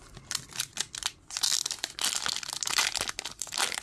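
Foil wrapper of a trading-card pack crinkling and tearing as it is pulled open by hand. The crackling is sparse at first and gets busier and louder from about one and a half seconds in.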